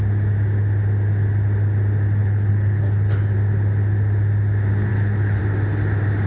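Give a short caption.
Steady low drone of a turboprop airliner's propeller and engine, heard inside the cabin: a deep, unchanging hum over a constant rush of air.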